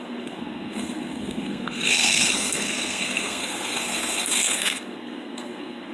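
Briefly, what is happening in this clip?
Slot car running on a 1967 Revell Hi-Bank Raceway track: its small electric motor hums steadily, with scattered sharp clicks.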